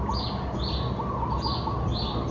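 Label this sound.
birds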